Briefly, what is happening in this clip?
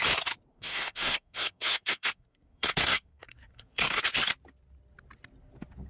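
Compressed-air blow gun giving a run of short hissing blasts into the oil passages of a Subaru EJ25 cylinder head.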